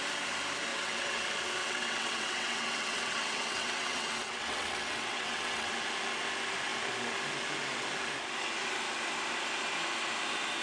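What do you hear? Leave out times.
Electric grinder spinning a Rebel One F-line unitized abrasive wheel against welded stainless steel pipe: a steady motor whine with the hiss of the wheel rubbing off weld discolouration.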